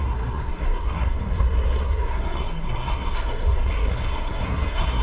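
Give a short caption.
Motorcycle riding on the road: steady engine and road noise under a heavy low rumble of wind on the microphone, with no sudden events.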